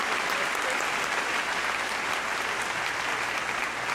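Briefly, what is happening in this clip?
Audience applauding steadily.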